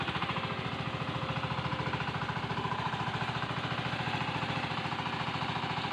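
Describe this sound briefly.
Diesel tractor engine running hard under load, a rapid, even pounding, as it pulls a trailer loaded with sand.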